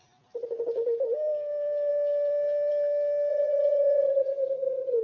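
Puter pelung, a Barbary dove kept for its long call, cooing: a short rolling opening about half a second in, then one long, level note held for about four seconds that steps down slightly in pitch near the end.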